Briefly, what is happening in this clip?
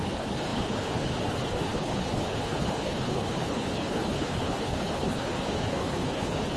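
Steady rush of a fast, shallow river running over rocks.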